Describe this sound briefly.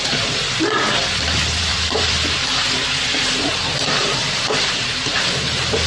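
Shredded kohlrabi and pork sizzling steadily as they are stir-fried in a nonstick wok. Wooden chopsticks toss the strips, with occasional sharp clicks against the pan.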